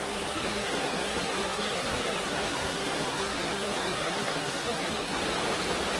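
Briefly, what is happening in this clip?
Mountain stream water rushing steadily over rocks.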